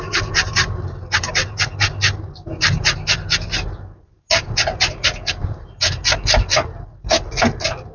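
Knife chopping fresh coriander on a wooden cutting board: quick runs of sharp taps, about six a second, broken by short pauses.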